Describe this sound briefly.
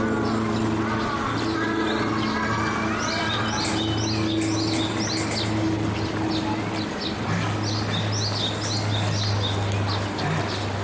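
Outdoor bird sounds: small birds chirping high and quick throughout.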